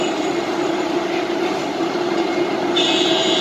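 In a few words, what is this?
road milling machine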